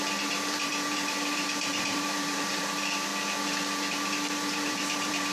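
Steady hum of a motor or appliance with faint, irregular light ticks over it.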